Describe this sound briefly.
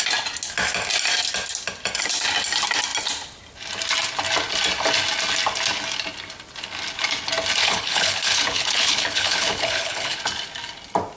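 Water poured into a glass pitcher.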